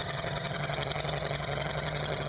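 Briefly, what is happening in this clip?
British Seagull 40 single-cylinder two-stroke outboard motor running steadily in a test tank, its propeller churning the water.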